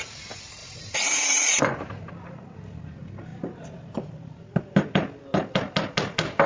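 A handheld electric woodworking tool runs on wood in two short bursts, one right at the start and one about a second in. From about four and a half seconds in, a claw hammer strikes nails into a wooden frame with about ten quick blows.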